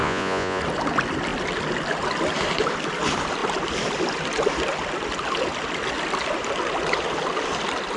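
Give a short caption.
Steady outdoor hiss of wind and flowing river water.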